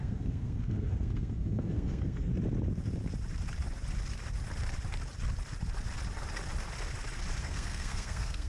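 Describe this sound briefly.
Wind buffeting the microphone of a camera moving fast along a snowy track: a loud, steady low rumble.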